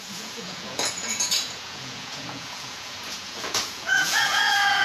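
A few light clinks and knocks of tools as someone works under a kitchen counter. Then, about four seconds in, a rooster starts a loud, drawn-out crow.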